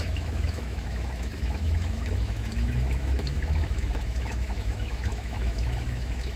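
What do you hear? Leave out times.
Koi pond water trickling steadily, over a low rumble.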